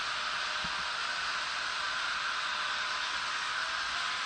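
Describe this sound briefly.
Model railway trains running on the layout: a steady whirring hiss of small electric motors and wheels on the track, with a few faint clicks.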